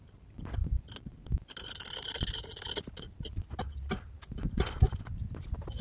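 Scattered knocks, clicks and scrapes, with one sharp, loud knock about four and a half seconds in.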